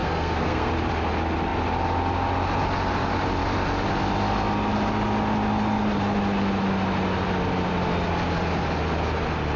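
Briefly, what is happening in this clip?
Motor vehicle engine running steadily under way, its note slowly rising and falling several times as the revs change, over a constant road noise.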